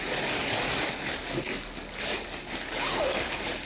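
Soft rustling of a fabric garment being picked up and handled, with a few light clicks.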